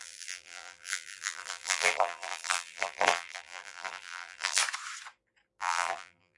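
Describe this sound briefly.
Clear plastic blister packaging of a trading-card collection box crinkling and crackling as it is pried open by hand. It comes in two long stretches with a few sharp plastic clicks between and after them.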